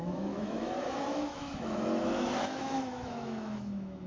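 BMW E60 M5's V10 with a custom exhaust, accelerating hard past: the engine note climbs for about two and a half seconds, then drops in pitch and fades as the car goes by.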